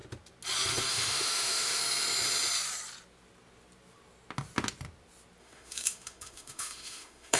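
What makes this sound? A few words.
cordless screwdriver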